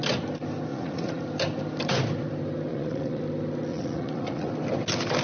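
Steady machine hum, with a few short crinkles and clicks as snack packets in an open vending machine's spiral trays are handled.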